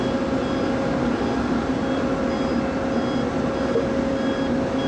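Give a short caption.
Steady drone of a heavy truck's diesel engine hauling a low-loader at low speed.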